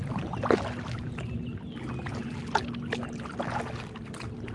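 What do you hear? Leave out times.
Kayak paddling: paddle strokes in the water, with a few sharp knocks scattered through.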